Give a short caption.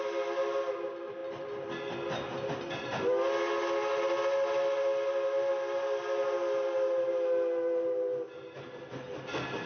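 Steam locomotive chime whistle sounding several notes at once in a long, long, short, long pattern, the grade-crossing signal. After the whistle stops, the passenger coaches roll past, their wheels clacking over the rail joints.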